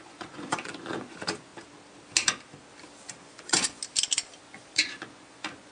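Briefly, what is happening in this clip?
Irregular metal clicks and taps as Channellock tongue-and-groove pliers are set on and worked against the large metal nut of a sink drain tailpiece.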